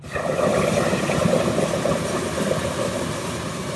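Hot air balloon's propane burner firing in one long, steady blast that starts suddenly a moment in.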